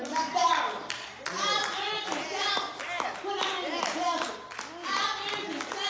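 Church worship shouting: raised voices calling out in praise over repeated hand clapping.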